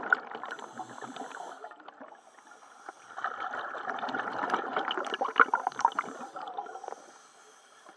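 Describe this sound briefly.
Scuba diver breathing underwater through a regulator.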